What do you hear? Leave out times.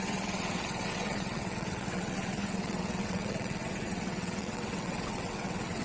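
Small engine of a hookah-diving air compressor running steadily at a constant hum, supplying air down the hoses to a diver underwater.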